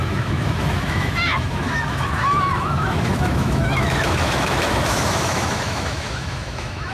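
Boomerang roller coaster train rushing past on its steel track, a swell of rumbling and rattling that peaks about four seconds in and then fades. Brief high-pitched shouts come before it.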